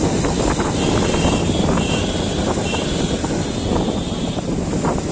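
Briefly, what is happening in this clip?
Wind rushing over the microphone of a moving motorcycle, with its engine running steadily underneath.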